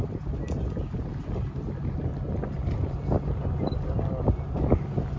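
Wind buffeting the microphone over the steady low rumble of a tour boat cruising on open water; the sound gets gustier and louder near the end.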